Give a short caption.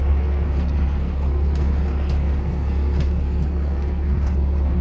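Fishing boat's engine running with a steady low drone, with a few faint clicks now and then.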